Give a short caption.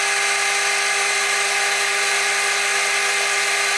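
Metal lathe cutting a metal workpiece with a parting tool.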